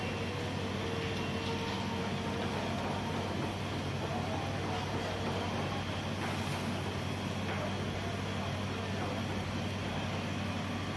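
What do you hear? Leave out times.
High-flame gas burner running under a steel pan, a steady low rumble, with shredded carrots in sugar syrup bubbling in the pan as their water is cooked off on high heat.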